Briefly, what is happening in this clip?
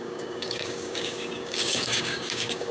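Kitchen knife cutting through a raw onion on a paper plate: a handful of faint, short cuts at irregular intervals, over a faint steady hum.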